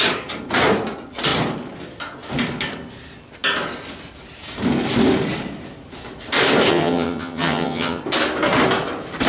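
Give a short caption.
Irregular knocks and bangs on a clothes dryer's sheet-metal cabinet as its top panel is struck and worked loose, some hits leaving a short metallic ring.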